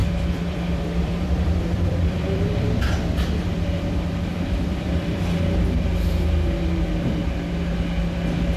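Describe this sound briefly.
ZiU trolleybus cabin while riding.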